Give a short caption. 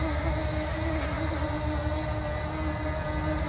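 DJI Mini SE quadcopter's propellers and motors buzzing steadily as the drone is brought down to land, a whining hum whose pitch wavers slightly.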